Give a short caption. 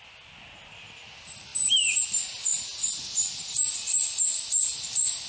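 Eurasian nuthatch singing.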